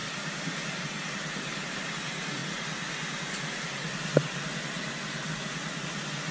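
Steady machinery hum and hiss inside a boat's cabin, with a single sharp tap about four seconds in.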